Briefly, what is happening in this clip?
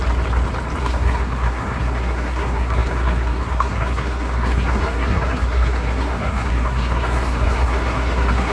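Chicken pieces sizzling and bubbling in their own juices in a stainless steel pot on the stove.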